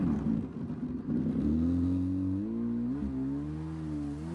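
1996 Yamaha WaveRunner III's two-stroke engine being throttled up as the jet ski pulls away, with water rushing at first. From about two seconds in the engine note rises and wavers with the throttle, swooping up once near the middle.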